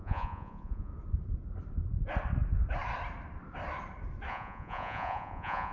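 Beagle barking: a single bark about half a second in, then a quick string of about six barks. This is a young beagle giving voice while hunting the brush for rabbits.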